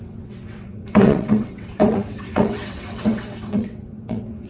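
Kitchen sink tap turned on about a second in, water running and splashing in uneven pulses about every half second as something is rinsed under it.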